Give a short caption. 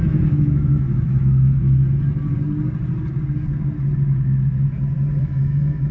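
BMW E36 engine running at a low, steady idle as the car rolls slowly past.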